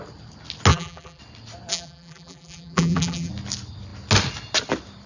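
Basketball shots at an outdoor hoop: two sharp, loud thuds of the ball bouncing, about three and a half seconds apart, with a rattling hit of the ball on the rim and backboard between them, plus a few lighter bounces.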